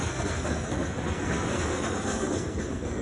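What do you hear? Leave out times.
CSX freight train's covered hoppers and tank cars rolling past close by: a steady, loud rumble.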